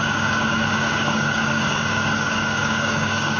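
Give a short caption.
Freshly repaired column drill press running steadily and drilling a hole in a steel strip, its motor and gears giving a steady high whine over a lower hum.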